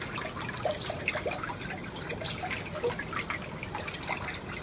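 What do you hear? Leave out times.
Water from a small pond filter trickling and dripping steadily into a turtle pool: a continuous patter of small drips, faint, with a low hum underneath.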